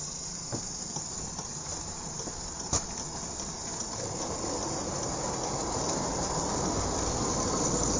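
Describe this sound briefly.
Model railway train running along the track, its motor and wheels growing louder as it approaches, with a few sharp clicks along the way.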